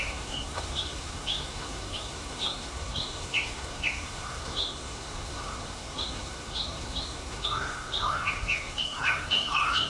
Minamizakura, Yasu City, Shiga Prefecture, Japan - Japanese bush warbler, pheasant, and crows
Recorded on a Sunday afternoon in a small bamboo grove along Yasugawa (river) with a Sony PCM-M10 recorder. Processed with Audacity on Fedora Linux: trimmed length to 10 minutes, applied high-pass filter (6dB/octave at 1000Hz), and normalized.